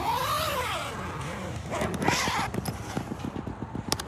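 Fabric rustling and a short zip as the canvas window of a van's pop-top tent is handled, with small clicks and a brief swish about halfway through.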